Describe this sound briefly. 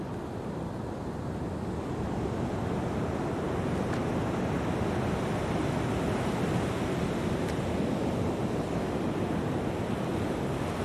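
Small ocean waves breaking and washing up a sandy beach: a steady surf that swells and ebbs.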